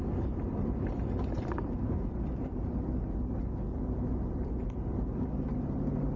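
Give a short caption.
Car driving on a winding mountain road, heard from inside as a steady engine and tyre rumble. The engine note steps up and down through the stretch, with scattered light clicks and ticks.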